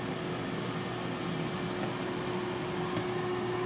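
T-fal air fryer running mid-cook: its fan blows steadily, with a constant hum under the rush of air.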